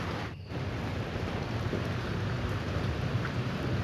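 Steady rain falling on wet concrete and puddles, an even hiss with a brief drop-out about half a second in.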